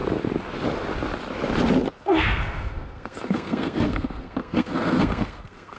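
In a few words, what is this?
snow scraping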